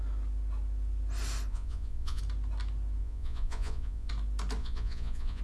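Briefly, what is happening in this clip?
Keystrokes on a computer keyboard.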